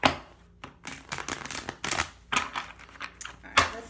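A deck of tarot cards being shuffled by hand: an irregular run of sharp papery flicks and slaps, some in quick clusters.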